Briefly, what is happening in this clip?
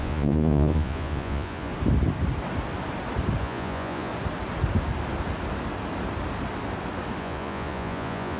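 Steady rushing of a fast mountain river's white-water rapids.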